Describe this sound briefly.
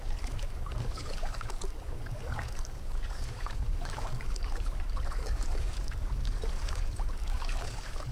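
Wind buffeting the microphone with a steady low rumble, over water splashing and slapping against a sea kayak's hull as it is paddled through choppy water.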